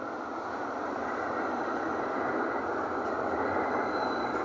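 Metre-gauge tram running into an underground station platform and passing close by: a steady rumble of wheels on rails that grows louder as it approaches, echoing in the station.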